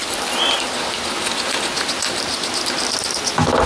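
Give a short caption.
Light clicks and taps of metal hardware being handled, threaded rod, washers and nuts, together with soft knocks of plywood clamp knobs and fence pieces on a workbench. The sounds are scattered.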